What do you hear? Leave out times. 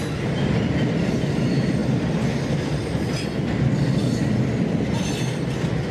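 Freight train rolling past close by: a steady rumble of steel wheels on rail, with clicking as the wheels run over rail joints.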